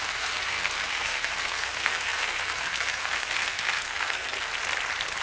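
Audience of children and adults applauding, a steady dense clapping.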